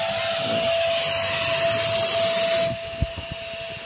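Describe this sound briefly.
A hand-held electric paint spray gun running steadily, a motor whine with a hiss as it sprays black paint onto cast-iron weight plates.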